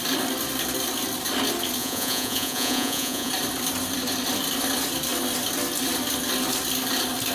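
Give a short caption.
Wet splashing and rubbing as hands work lather into a soaked Shiba Inu's coat, over a steady rushing noise with a constant low hum and a few small clicks.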